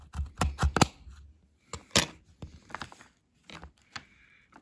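Knife blade cutting through a crisp chocolate-filled sandwich biscuit: a quick run of sharp crunching cracks in the first second, then one louder crack about two seconds in and scattered small crackles as the biscuit breaks apart.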